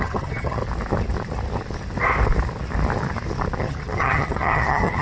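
Pork-and-vegetable soup bubbling at a full boil in a steel pot, a steady crackle of bursting bubbles. Two short, louder rough sounds come over it, about two seconds in and again near the end.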